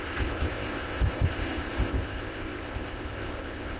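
Soft key clicks of typing on a compact wireless keyboard, with a few scattered taps over a steady low hum that is the loudest thing heard.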